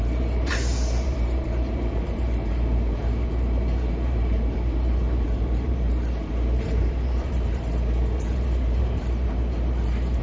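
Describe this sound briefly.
Steady low rumble of a passenger train car in motion, heard from inside the car.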